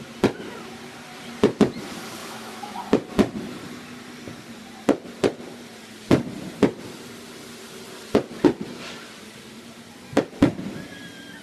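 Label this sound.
fireworks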